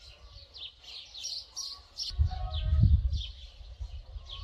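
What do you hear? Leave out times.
Small birds chirping busily, with many short high chirps following one another and some lower calls among them.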